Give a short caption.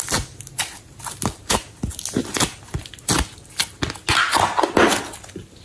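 Close-up slime and clay handling: soft clay peeled from plastic trays and glossy slime stretched, with many small sticky crackles and pops.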